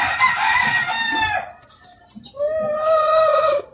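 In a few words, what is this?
rooster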